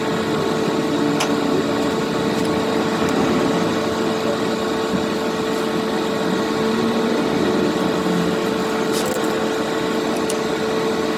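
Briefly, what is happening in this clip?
Steady room hum with a constant mid-pitched tone and a faint hiss, with a few faint clicks.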